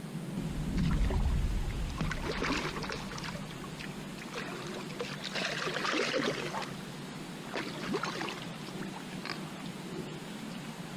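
A hooked fish thrashing and splashing at the surface of a pond as it is drawn into a landing net, with several splashes, the loudest about two and a half and about six and a half seconds in. There is a low rumble about a second or two in.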